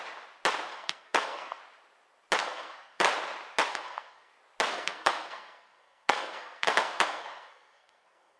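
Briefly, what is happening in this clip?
Aerial fireworks going off in a quick series of sharp bangs, often two or three close together, each trailing off in a short echo.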